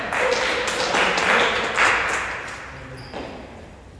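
Real tennis rally: a series of sharp knocks from the ball on rackets and on the court's walls and floor, each echoing in the large enclosed court, the loudest about two seconds in.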